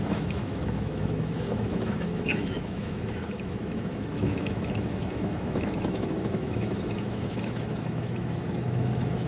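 A Scania K410 coach running steadily on the road: a continuous low engine drone mixed with tyre and road noise. A few light rattles come through, with one sharper click about two seconds in.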